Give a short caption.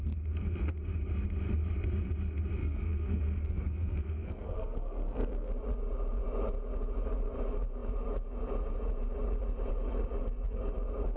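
Wind rushing over the microphone of a handlebar-mounted camera on a road bike at riding speed, a loud steady rumble.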